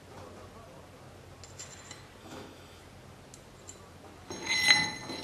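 Steel ruler clinking against the forged steel drift and anvil: a few light taps, then a louder ringing clink about five seconds in.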